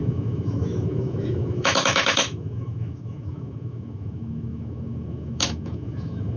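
A quick run of about eight sharp, hard taps in well under a second, then a single tap a few seconds later.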